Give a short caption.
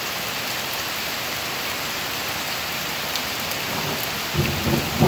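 Steady rain falling.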